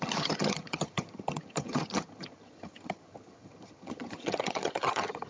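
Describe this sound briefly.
Heavy plastic storage totes and a toolbox being lifted, opened and set down: irregular knocks, scrapes and clatters, with two sharp bangs among them.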